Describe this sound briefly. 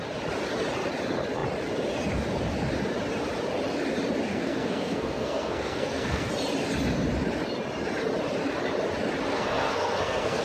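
Intermodal freight train of truck trailers on flatcars passing close at about 70 mph: a steady rush of steel wheels on rail and wind off the cars, with clickety-clack over rail joints and a few heavier low knocks.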